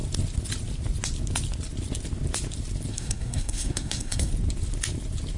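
Wood fire crackling in a fireplace: irregular sharp pops and snaps over a steady low rumble, with a few louder pops, one each at about one, two and a half, and five seconds in.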